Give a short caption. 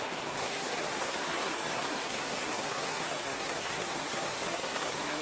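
Steady rain falling on the tarp overhead, a constant even hiss with no breaks.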